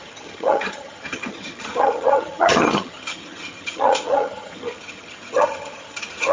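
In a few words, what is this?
dog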